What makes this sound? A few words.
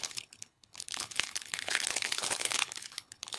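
plastic bag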